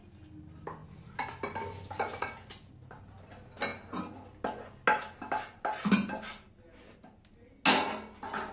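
A non-stick frying pan and a wooden spatula clattering against a ceramic bowl as curry is scraped out of the pan. It is an irregular run of knocks and scrapes that starts about a second in, with the sharpest knocks in the second half.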